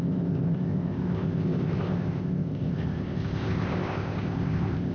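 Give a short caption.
Motorboat engine running steadily: a constant low drone with a hum and overtones that do not change, over wind and water noise.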